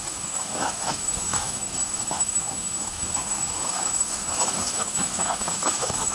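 Cavalier King Charles spaniel nosing, pawing and biting a hollow plastic football on grass: irregular light knocks and scuffs, coming more often in the last few seconds.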